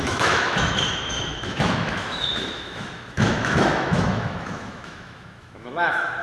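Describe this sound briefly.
Squash rallies: the ball repeatedly struck by rackets and smacking off the walls and floor, each hit ringing in the court's echo.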